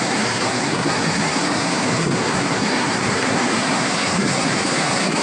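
Ocean surf breaking and washing up a sand beach: a steady rushing hiss of water.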